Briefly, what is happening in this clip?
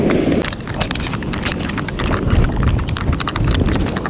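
Wind buffeting the microphone over the wash of surf.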